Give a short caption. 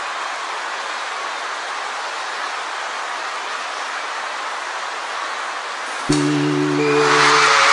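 Large concert crowd cheering.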